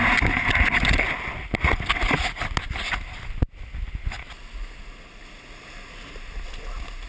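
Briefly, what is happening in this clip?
A faint, steady wash of surf.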